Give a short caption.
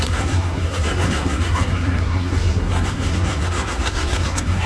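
Rasping, rubbing sounds of a small knife cutting through a mandarin's peel, pith and segments, over a steady low hum.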